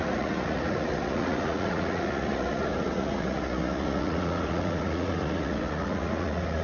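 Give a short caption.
Shantui bulldozer's diesel engine running under load, its pitch shifting.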